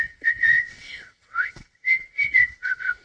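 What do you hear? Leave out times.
A person whistling a tune loudly through the lips: a string of short notes that wander up and down in pitch.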